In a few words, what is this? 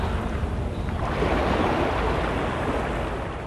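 waves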